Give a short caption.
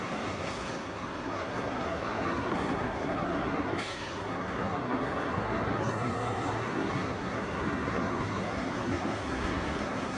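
Ethanol tank cars of a unit freight train rolling past at speed: a steady rush and rumble of steel wheels on rail, with a few sharp clacks at scattered moments.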